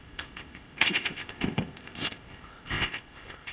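Several short rustles and scrapes of a zippered clear-vinyl boat enclosure being opened and pushed through.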